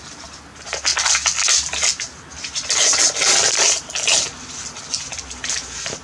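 Gift wrapping paper rustling, crinkling and tearing as a present is unwrapped, in two main bursts with a few smaller rustles after.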